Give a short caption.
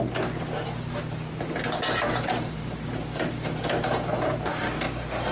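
Metal-on-metal handling sounds as an SSD in its steel adapter brackets is fitted into a PC's sheet-metal drive cage: scattered clicks and knocks, a few sharper than the rest. A steady low hum runs underneath.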